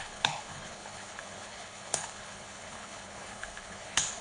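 Computer mouse buttons clicking: a handful of short, separate clicks over quiet room noise, the last one, near the end, the loudest.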